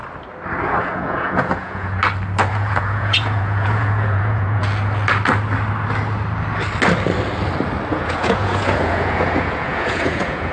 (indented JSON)
{
  "title": "Krupp-Park, Berthold-Beitz-Boulevard, Essen, Deutschland - essen, thyssen-krupp park, scater playground",
  "date": "2014-04-19 15:50:00",
  "description": "Im neu eingerichteten Thyssen-Krupp Park an einem Platz für Scater. Der Klang von zwei Jugendlichen die Sprünge üben. Im Hintergrund Fahrzeuggeräusche.\nInside the new constructed Thyssen-Krupp park at a playground for scater. The sound of two boys rehearsing jumps. In the distance motor traffic.\nProjekt - Stadtklang//: Hörorte - topographic field recordings and social ambiences",
  "latitude": "51.46",
  "longitude": "6.99",
  "altitude": "54",
  "timezone": "Europe/Berlin"
}